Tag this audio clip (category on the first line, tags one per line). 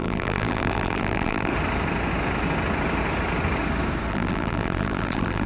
Soundscapes > Urban
bus
traffic
bus-stop